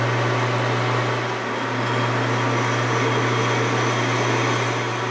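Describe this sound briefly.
Metal lathe running with a steady motor drone while drilling and turning aluminum bar stock.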